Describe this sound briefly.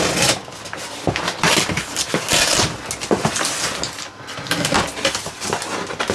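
Packing paper and bubble wrap rustling and crinkling in irregular bursts, with small clicks and knocks of hardware being handled.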